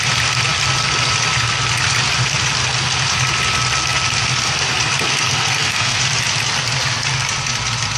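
Model freight cars rolling past on the layout track: a steady rattle of small metal wheels on rail, with rapid fine clicking and a low hum underneath. The sound drops off after the caboose has passed, near the end.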